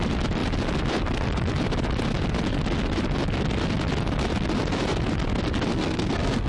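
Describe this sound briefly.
Abarth 500 race car's turbocharged four-cylinder engine running hard at speed, heard through heavy wind buffeting on an outside-mounted microphone; loud and steady throughout.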